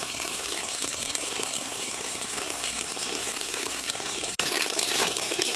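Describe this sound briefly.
Water pouring steadily from the open end of a pipe and splashing onto the ground, with a knife blade being rinsed in the stream.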